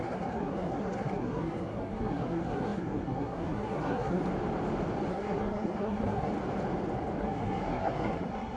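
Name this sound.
freight train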